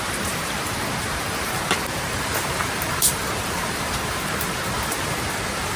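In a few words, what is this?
raindrops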